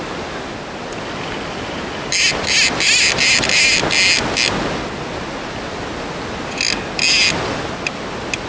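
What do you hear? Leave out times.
Hardy Duchess fly reel's drag clicking off line in short bursts as a hooked Atlantic salmon pulls against the bent rod: several quick runs of rattling.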